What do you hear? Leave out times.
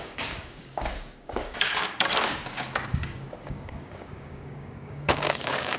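A package of acoustic foam panels being handled and unpacked by hand: irregular thunks, knocks and crinkling of packaging.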